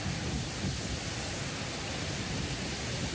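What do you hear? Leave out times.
Heavy ocean surf breaking and churning over a rocky shore: a loud, steady, deep roar of whitewater with no single crash standing out.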